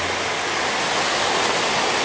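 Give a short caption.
Small waves breaking and washing up a sandy beach: a steady rushing noise.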